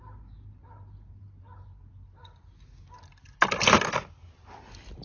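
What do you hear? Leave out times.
A quiet stretch with faint, evenly spaced soft blips.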